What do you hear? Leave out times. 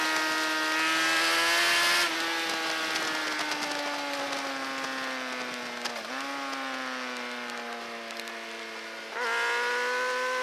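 Motorcycle engine at track speed.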